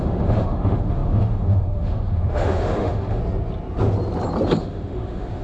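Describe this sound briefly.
Expedition Everest roller coaster train rolling along its track with a steady low rumble.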